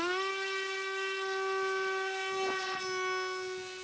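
HIMAX 2816-1220 brushless outrunner motor driving an 8x6 propeller on an electric Zagi flying wing in flight. Its whine rises in pitch for about half a second at the start, then holds a steady tone.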